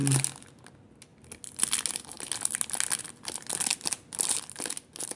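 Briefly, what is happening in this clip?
Clear plastic bag crinkling and rustling as it is pulled open off a handheld two-way radio.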